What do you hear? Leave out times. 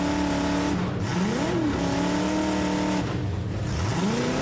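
Demolition derby car's engine heard from inside the stripped car, revved hard again and again.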